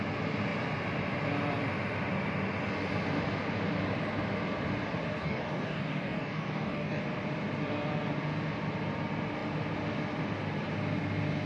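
JCB excavator's diesel engine running steadily under load, a constant low drone, as it lowers big bags of fish meal into a cargo ship's hold.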